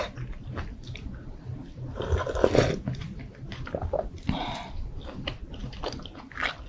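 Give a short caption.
Close-miked eating sounds.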